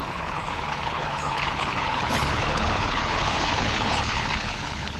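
Mercedes-Benz saloon driving slowly over a stone-paved bridge: engine and tyre noise grow louder as it approaches, then ease off as it slows to a stop.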